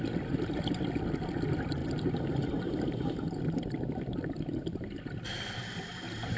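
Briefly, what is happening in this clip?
A scuba diver breathing through a regulator underwater.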